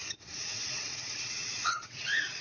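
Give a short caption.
Cockatiels chirping and chattering, many short rising calls over a constant background chatter, with beaks clicking against a plastic feeder bowl and cage wire.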